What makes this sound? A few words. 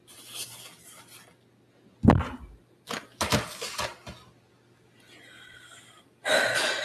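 person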